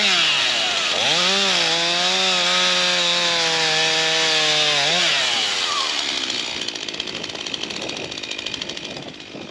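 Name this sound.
chainsaw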